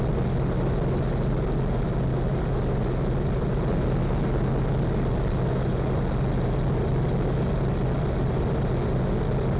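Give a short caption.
Yak-52's nine-cylinder Vedeneyev M-14P radial engine and propeller droning loud and steady, heard from inside the closed cockpit in flight.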